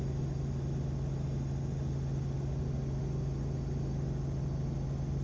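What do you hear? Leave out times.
Helicopter in flight: a loud, steady drone of rotor and engine, with a thin high whine on top.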